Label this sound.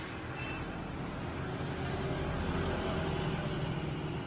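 machinery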